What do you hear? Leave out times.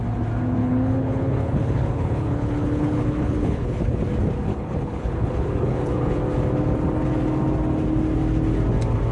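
Lincoln Mark VIII's 4.6-litre V8 heard from inside the car while lapping a track.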